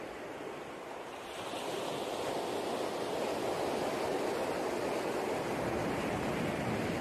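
Ocean surf washing onto a sandy beach: a steady rush of breaking waves that swells louder about a second in.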